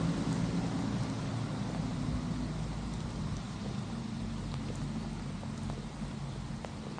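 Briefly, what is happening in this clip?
Steady rain falling on a park path and trees.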